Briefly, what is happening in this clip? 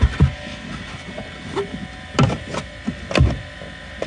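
Hard plastic armrest box being handled and fitted onto a car's centre console.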